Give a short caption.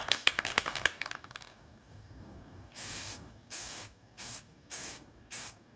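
A Rust-Oleum 2X spray paint can is shaken first.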